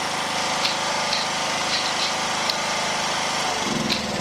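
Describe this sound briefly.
Portable petrol generator engine running steadily.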